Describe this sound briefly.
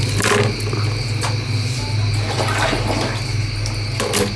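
Night insect chorus: a steady, high-pitched chirring.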